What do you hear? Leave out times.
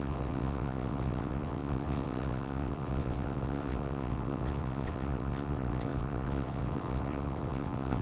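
Steady low hum and hiss from a pot of minced-meat sauce cooking on the stove, with a few faint scrapes of a wooden spoon stirring it.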